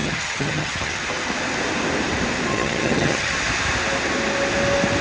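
Keikyu 600 series electric train starting to pull away under heavy rain. The steady hiss of the downpour runs throughout, and from about halfway a faint whine from the traction motors sets in and rises slightly as the train gathers speed.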